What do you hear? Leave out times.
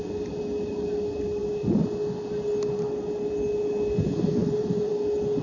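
Boeing 737 MAX 8's CFM LEAP-1B turbofan engines at takeoff power, heard from behind.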